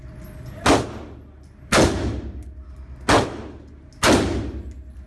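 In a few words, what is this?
rifle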